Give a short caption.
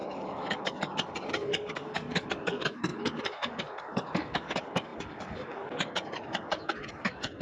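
Hand garden tools working through overgrown ivy.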